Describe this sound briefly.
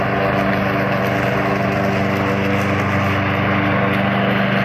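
Evatech robotic lawn mower running steadily on autopilot, a constant hum with no change in pitch as it drives across the grass.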